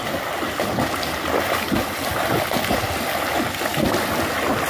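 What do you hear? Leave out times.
A person swimming in a stream pool, arms and legs slapping the water in a run of irregular splashes over the running water.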